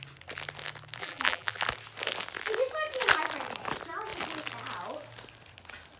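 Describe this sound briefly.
Packaging being handled and opened close to the phone's microphone: dense, irregular crinkling and crackling.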